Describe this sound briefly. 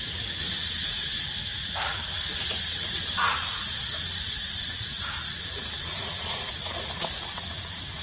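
Newborn long-tailed macaque giving short, thin cries a few times.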